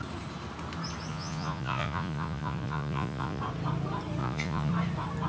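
Chickens clucking: a quick run of repeated short clucks about halfway through and a louder call near the end, with a few short high chirps before them. A steady low hum lies underneath.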